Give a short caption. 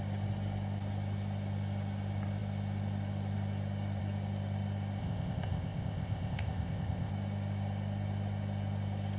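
Steady low electrical hum from running bench equipment, with a soft hiss above it that does not change.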